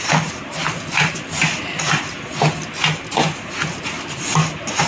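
Wooden spatula scraping and stirring through granulated sugar and roasted rava (semolina) with cashews and raisins in a steel plate: a gritty scrape about twice a second.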